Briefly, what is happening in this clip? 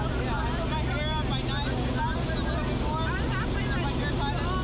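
Single-engine propeller plane's engine running steadily, heard inside the cabin in flight.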